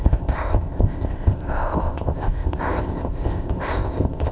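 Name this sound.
footsteps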